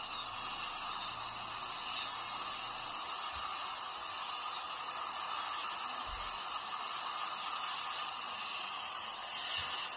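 High-speed dental drill running steadily on a tooth: a continuous high hiss.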